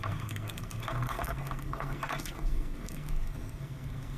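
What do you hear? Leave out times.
Plastic LEGO bricks clicking as they are handled and pressed together, in a faint, irregular run of small sharp clicks.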